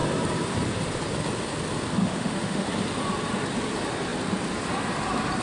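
Steady background hubbub of an indoor swimming pool, indistinct voices and water blended into a continuous noise, with one brief knock a little over one and a half seconds in.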